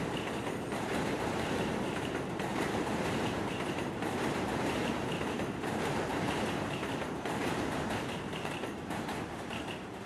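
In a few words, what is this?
subway train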